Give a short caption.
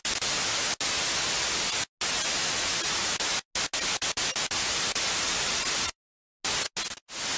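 Loud, steady hiss of television static (white noise), stronger in the highs, broken by frequent brief cuts to silence.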